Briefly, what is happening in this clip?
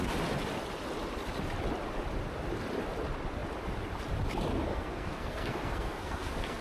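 Choppy river water rushing and slapping around a kayak being paddled, with wind buffeting the microphone in a low rumble and a few brief splashes of the paddle.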